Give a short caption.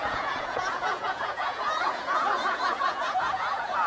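A group of young people's voices laughing and shouting over one another, with no single speaker standing out.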